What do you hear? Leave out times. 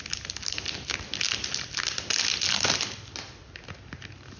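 Thin plastic slime packets crinkling and crackling as they are squeezed and peeled open in the hands, with dense quick crackles.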